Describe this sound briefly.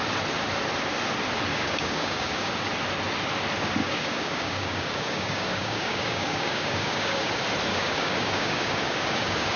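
Steady rain falling, a constant hiss of rain on the surfaces around.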